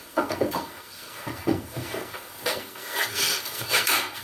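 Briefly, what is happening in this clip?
A mitre saw being set down on a wooden cabinet top.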